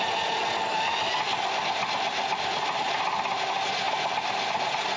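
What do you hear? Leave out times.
Motorized drain-cleaning machine running steadily.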